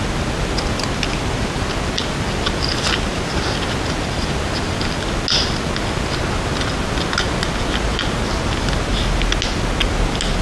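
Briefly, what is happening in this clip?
Scattered small plastic clicks and taps from a mini quadcopter's plastic frame being handled and fitted together.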